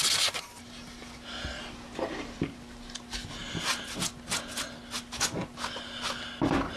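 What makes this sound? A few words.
sandpaper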